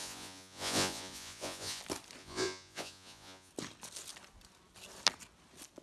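Dry leaves rustling and crackling as they are handled, with stones knocking and crunching on river gravel as they are set down. One sharp click about four and a half seconds in is the loudest sound.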